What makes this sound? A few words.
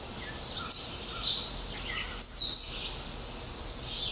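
bird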